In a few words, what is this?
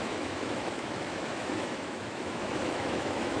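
rain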